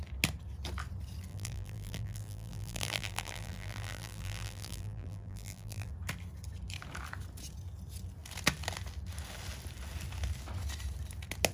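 Chalk being crushed and crumbled, a continuous crunchy crackling with a few sharp snaps, over a steady low hum.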